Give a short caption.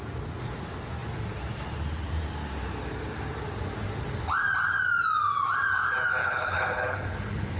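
Street traffic and city ambience along a busy pavement.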